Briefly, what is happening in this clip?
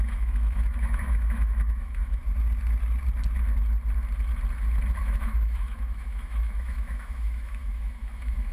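Off-road 4x4 driving down a dirt forest track: a steady low rumble of engine and tyre noise, with a few faint knocks from bumps in the track.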